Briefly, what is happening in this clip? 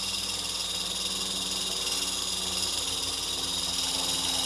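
Electric hand mixer switched on and running steadily at medium-high speed, its beaters whipping egg whites toward a meringue: a continuous motor whine with several high tones.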